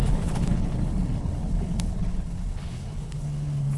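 Car interior noise while driving: a steady low rumble of engine and road, with a single faint click about halfway through and a steady low hum coming in near the end.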